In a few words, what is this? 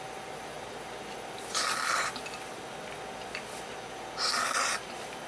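slurping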